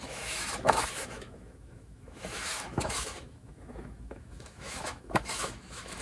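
Pages of a hardback book being turned one after another: about four papery swishes, each ending in a sharp flap of the page.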